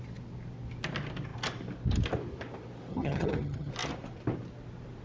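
Hotel room door with a key-card lock being unlatched and pushed open: a run of clicks and knocks from the lock and lever handle, with one heavier dull thump a little over one and a half seconds in, over a steady low hum.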